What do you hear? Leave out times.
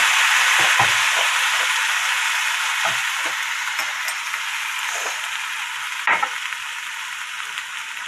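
Pork skin and onions sizzling in a frying pan.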